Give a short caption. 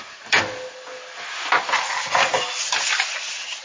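Handling sounds as a fridge is opened and something is taken out.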